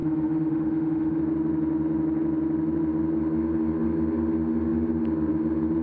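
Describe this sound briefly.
Tricopter's three electric motors and propellers humming steadily in flight, heard loud and close from on board, the pitch wavering slightly as the craft holds and turns.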